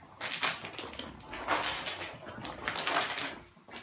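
A Maine Coon cat and a Chihuahua play-fighting on carpet: scuffling, rustling and soft bumps in about three bursts, the loudest a little before the middle.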